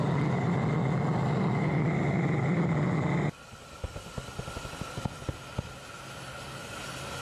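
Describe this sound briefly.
Homemade high-velocity diesel burner firing into a small foundry furnace, running loud and steady with a strong low hum.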